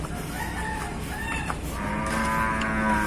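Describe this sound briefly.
A cow mooing.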